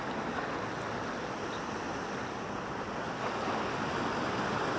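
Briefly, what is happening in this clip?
Sea surf washing against a rocky shoreline in a steady rush.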